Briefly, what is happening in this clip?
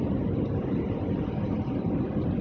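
Steady cabin noise of a jet airliner descending, heard from inside the cabin: the drone of the engines and air rushing past the fuselage, with a faint steady hum running through it.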